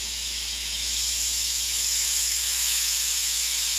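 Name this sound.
frying pan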